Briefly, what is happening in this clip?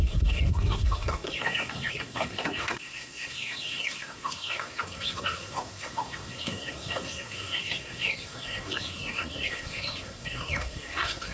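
Chickens clucking.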